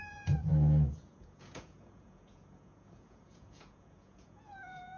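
Domestic black-and-white cat meowing for something: a short high meow at the start, a brief loud low sound right after it, and a second meow near the end that falls in pitch and then levels off.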